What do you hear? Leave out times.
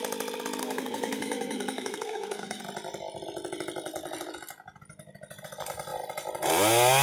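Chainsaw running steadily.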